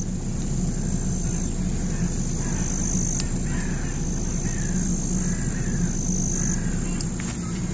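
Insects trilling in a high, steady tone that holds for several seconds at a time, with faint short falling chirps from a bird about once a second and a low steady hum beneath.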